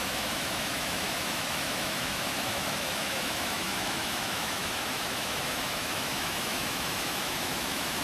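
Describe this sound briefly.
Small man-made waterfall cascading down stone steps and over rocks into a shallow stream: a steady rush of falling water.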